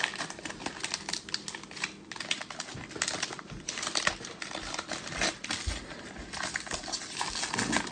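Foil wrapper of a Panini Prizm football card pack crinkling and tearing as it is ripped open and peeled back by hand, an irregular run of crackles.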